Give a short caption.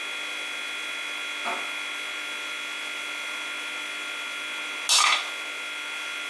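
A steady, faint electrical hum with several high whining tones.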